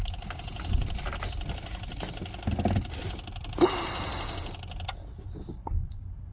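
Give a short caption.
Small plastic clicks and rustling of a gloved hand working among the relays and wiring of a van's fuse box, over a steady background hiss and hum.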